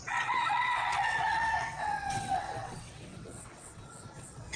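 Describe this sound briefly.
A rooster crowing over and over.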